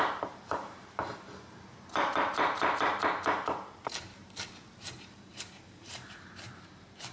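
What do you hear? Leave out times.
Chef's knife chopping peeled garlic cloves on a wooden cutting board.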